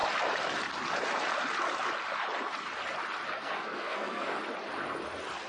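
Hippopotamuses charging and fighting through shallow water: loud, continuous splashing and churning of water that starts abruptly and fades a little toward the end.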